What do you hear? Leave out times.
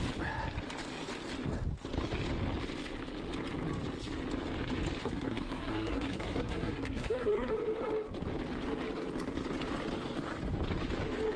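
Electric mountain bike ridden fast down a wet gravel trail: continuous rush of wind on the microphone mixed with tyres running over gravel and the bike rattling.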